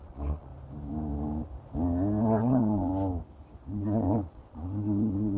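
Animals play-fighting, one growling in four drawn-out low calls with a wavering pitch, the longest and loudest about a second and a half long in the middle.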